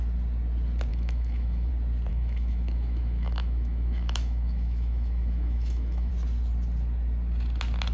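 Carving knife cutting small chips off a hand-held piece of wood: short, sharp snicks now and then, two in quick succession near the end, over a steady low hum.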